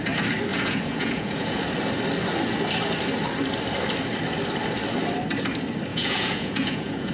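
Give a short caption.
Rushing river water from a wildlife film's soundtrack, played over loudspeakers in a hall: a steady rush.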